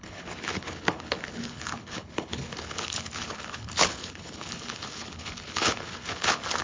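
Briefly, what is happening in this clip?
Plastic bubble mailer and honeycomb kraft paper wrap being cut and torn open by hand, with crinkling and tearing of paper and tape.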